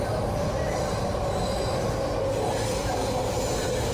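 MTR C-Train metro car running between stations, heard from inside the passenger cabin: a steady rumble of wheels on rail with a strong hum and a faint high whine above it.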